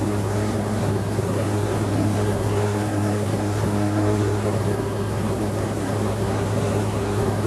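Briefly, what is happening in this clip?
The engine of a wooden riverboat running under way, a steady, loud, low hum.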